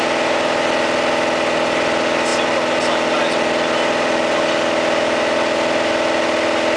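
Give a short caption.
Piper PA-28-180 Cherokee's 180 hp four-cylinder Lycoming engine and propeller droning steadily in flight, heard inside the cabin, at a constant power setting.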